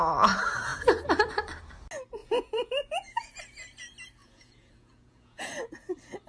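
A person laughing hard in runs of short rising-and-falling notes, starting with a loud outburst and breaking off briefly before a second run near the end.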